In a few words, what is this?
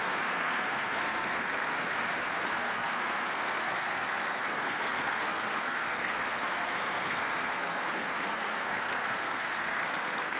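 crowd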